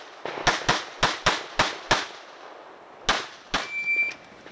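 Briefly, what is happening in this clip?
Dozens of 9mm pistol shots from a CZ 75 SP-01 Shadow fired in a rapid practical-shooting stage, mostly in fast pairs with short pauses between strings. There are a few stretches of rushing noise between the strings.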